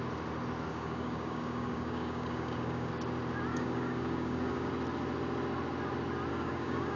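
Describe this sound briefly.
Road vehicle engine running while driving, heard from inside the moving vehicle.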